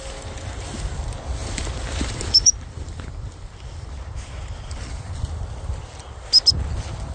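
Gundog whistle blown in two short, high pips, twice, about four seconds apart: the double-pip signal to a hunting spaniel. Under it, low rustling of movement through rough grass and wind rumble on the microphone.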